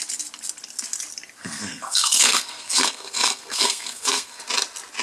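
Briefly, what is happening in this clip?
Lorenz Crunchips 2-Sides potato crisps, X-cut on one side and flat on the other, being bitten and chewed close to the microphone.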